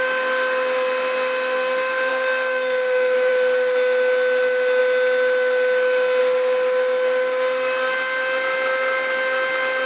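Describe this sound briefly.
Dremel rotary tool with a cutoff wheel, moved by a CNC machine, cutting notches into a Schlage key blank: a steady high-pitched motor whine with a grinding edge.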